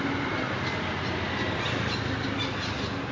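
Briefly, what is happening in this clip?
Steady outdoor background noise.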